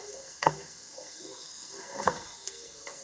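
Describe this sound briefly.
Small screwdriver prying and scraping at the seam of a Miyako rice cooker's outer casing: faint, irregular clicks and scrapes, each short, the casing not yet giving way.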